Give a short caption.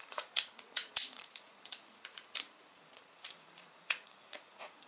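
A string of sharp, irregular clicks and snaps from hands handling small objects, about fifteen in all.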